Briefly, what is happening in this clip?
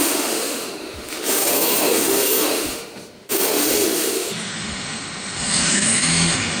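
RC drift car on hard plastic drift tyres sliding sideways across a laminate floor: a loud scraping rattle that sounds like a rotary hammer, in several long bursts, with the motor's whine rising and falling as the throttle changes.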